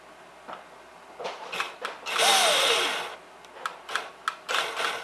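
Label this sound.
slot car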